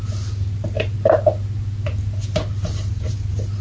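Light taps and knocks of a spatula against a plastic jug as soap batter is scraped out into a bowl, the loudest a little over a second in, over a steady low hum.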